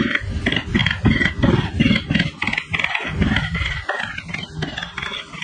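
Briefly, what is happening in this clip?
Rough scraping of a tool on wood in quick, uneven strokes, with short pauses between runs.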